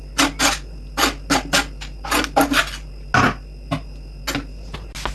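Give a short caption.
Couscous with vegetables being mixed and rubbed by hand in an earthenware dish.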